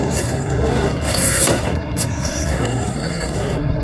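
Traxxas TRX-4 Sport RC crawler driving up, its electric motor and geared drivetrain whirring and rattling, with a louder burst of gear noise about one and a half seconds in. Birds chirp briefly in the background.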